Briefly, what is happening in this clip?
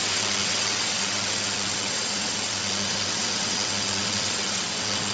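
15 MW condensing steam turbine running: a steady low hum with a continuous steam hiss over it, heard at the turbine's HP control-valve chest.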